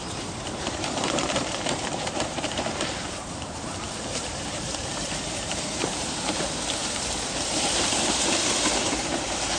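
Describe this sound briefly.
Toy six-wheeled RC pickup truck crawling over dry leaf litter and twigs, with crackling leaves and scattered sharp snaps under its wheels.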